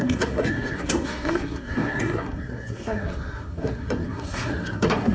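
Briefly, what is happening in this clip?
Heater box assembly knocking, scraping and rattling against the dash and firewall of a 1970 Dodge Dart as it is worked into place, with scattered clicks and bumps.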